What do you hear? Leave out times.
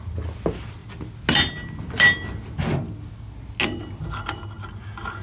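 Steel adapters, spacers and the arbor nut clinking against each other as they are fitted onto an AMMCO brake lathe's arbor to clamp a large brake rotor.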